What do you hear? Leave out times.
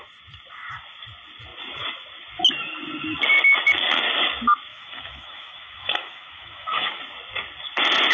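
Malachite DSP SDR receiver being tuned across the 10-metre and CB bands in upper sideband.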